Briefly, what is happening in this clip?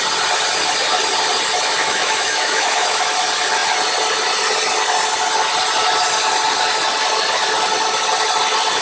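Steady rushing hiss with a faint steady whine: a coal fire burning under forced draft around the crucible of a small melting furnace.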